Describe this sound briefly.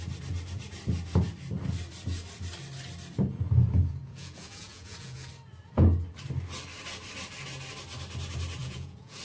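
Hand sanding on a black-painted frame. It starts as steady scraping.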